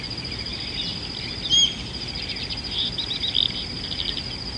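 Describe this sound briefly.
Wild birds chirping and calling in the bush.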